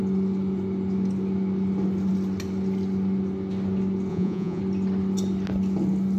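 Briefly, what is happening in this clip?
Hydraulic bench water pump running steadily, a loud even hum, as it feeds water to a Hele-Shaw apparatus.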